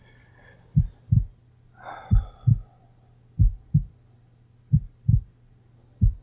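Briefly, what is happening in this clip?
Human heartbeat.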